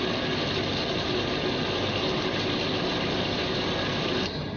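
Steady whirring of an electric fan or motor with a faint steady hum, cutting off abruptly near the end.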